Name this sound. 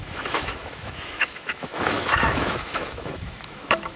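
wind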